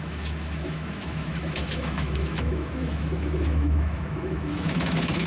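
Domestic pigeon cooing in a loft, a low rolling coo heard most plainly in the second half, with a few sharp clicks and scuffs from the birds moving on the floor litter.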